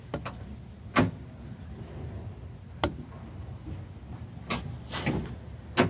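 A few isolated sharp clicks, a second or two apart, as the ignition key of a chuck wagon utility vehicle is tried, with no cranking: the newly fitted electric starter does not turn the 340cc Honda engine, which the owner puts down to a dead battery.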